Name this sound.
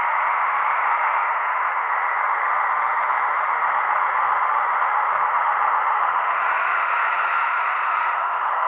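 model train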